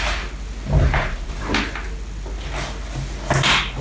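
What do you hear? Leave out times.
Handling noises on a wooden tabletop: light knocks and clicks as a small screwdriver is set down.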